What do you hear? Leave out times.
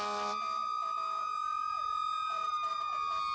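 Several fire engine sirens sounding at once.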